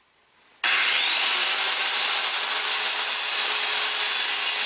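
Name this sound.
circular saw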